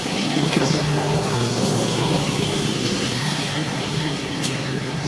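Steady outdoor background noise with a low drone like distant engine traffic. A few brief high chirps sweep downward, one about half a second in and two near the end.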